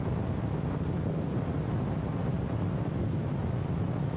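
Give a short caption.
A firework ground fountain spraying sparks close to the microphone: a steady rushing roar, heaviest in the low end, with no separate bangs.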